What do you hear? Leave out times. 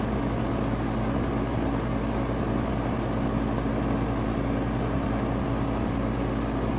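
Heat pump outdoor unit running.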